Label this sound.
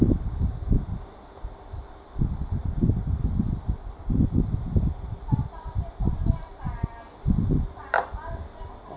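insect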